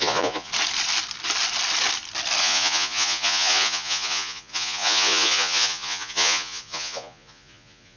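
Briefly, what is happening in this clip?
Cardboard product box handled and opened with scattered clicks and rustles.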